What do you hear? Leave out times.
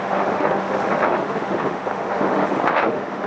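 Wind rushing over the microphone while riding, mixed with road and traffic noise.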